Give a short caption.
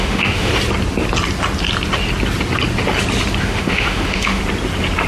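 Close-miked chewing of people eating seafood: many small, irregular wet clicks and soft crunches from mouths and teeth.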